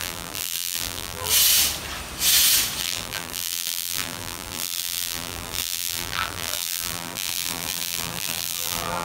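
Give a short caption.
Straw broom sweeping leaves across tiled paving.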